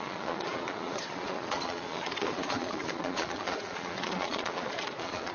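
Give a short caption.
Factory machinery noise in a tinplate can works: a continuous clatter and rattle of metal with many sharp clicks and knocks.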